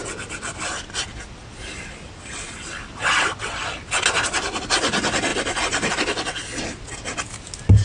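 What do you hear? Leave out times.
Nozzle of a liquid glue bottle drawn across cardstock in wavy lines, a faint scratchy rubbing as the glue is squeezed out.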